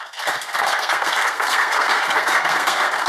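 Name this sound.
applause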